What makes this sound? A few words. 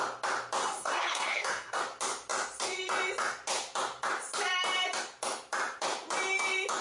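clapping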